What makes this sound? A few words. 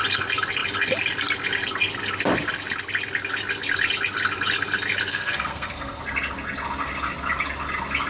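knife chopping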